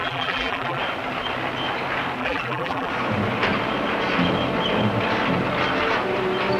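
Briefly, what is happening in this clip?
Crawler bulldozer running and its tracks clattering steadily as it drives.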